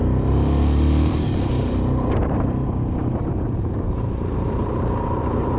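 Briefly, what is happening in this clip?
Yamaha XT350 single-cylinder four-stroke dirt bike engine running under way on a dirt track, with a low rumble from wind and rough ground.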